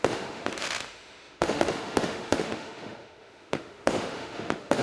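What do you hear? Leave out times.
Klasek Fireworks Show 192 consumer firework cake firing: a rapid, continuous series of shots and bursts.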